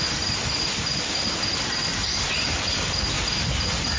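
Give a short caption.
A steady, rapidly pulsing insect trill runs throughout.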